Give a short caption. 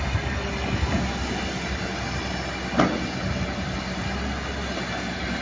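Hyundai long-reach crawler excavator's diesel engine running steadily under digging load.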